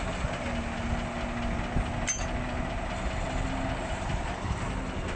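Crane truck's engine running steadily at a low hum, with one sharp click about two seconds in.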